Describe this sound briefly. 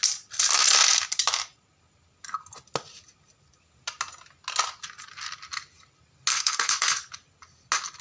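Tiny hard plastic pieces rattling inside a plastic capsule toy and clattering out into a plastic tub of toys, in repeated bursts of clatter with short pauses between.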